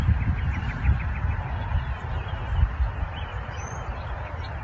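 Small songbirds calling: several quick series of short, high chirps, one near the start and more in the second half, over a steady low rumble.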